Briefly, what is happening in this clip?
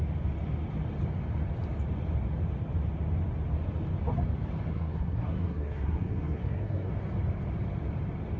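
Steady low rumble of a car's tyres and engine at motorway speed, heard from inside the cabin.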